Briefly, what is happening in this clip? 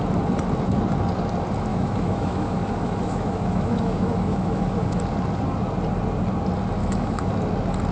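A steady low rumble, with a few faint, scattered clicks of cats crunching dry kibble from plastic trays.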